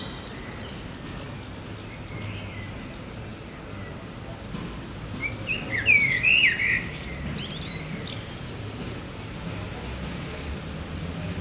La Fonderie, Molenbeek-Saint-Jean, Belgique - Blackbird at night
Tech Note : Ambeo Smart Headset binaural → iPhone, listen with headphones.
Région de Bruxelles-Capitale - Brussels Hoofdstedelijk Gewest, België / Belgique / Belgien, 2 June, 21:52